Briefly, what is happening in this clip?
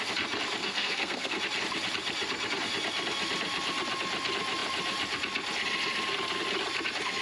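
Motorized drain-cleaning machine running steadily with a fast rattle, its cable turning in a clogged kitchen grease trap line to clear the blockage.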